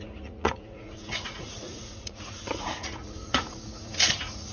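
Handling noise from a camera being moved by hand: several short knocks and scuffs, the loudest about four seconds in, over a steady low hum.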